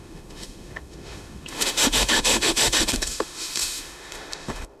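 Folding hand saw cutting through a pine branch: a quiet start, then a quick, even run of rasping strokes for about a second and a half, followed by a few lighter strokes.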